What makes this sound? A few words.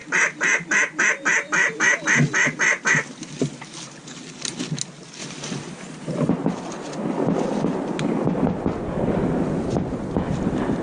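duck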